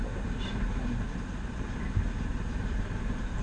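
Engine of a glass-bottom tour boat running steadily at low speed, a constant low drone with no change in pitch.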